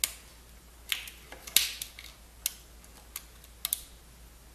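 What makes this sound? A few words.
keyboard membrane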